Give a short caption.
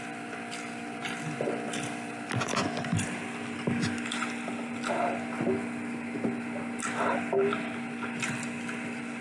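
Close-up chewing of a chicken burger.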